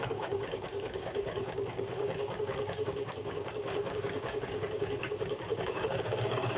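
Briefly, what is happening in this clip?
Electric domestic sewing machine stitching zigzag.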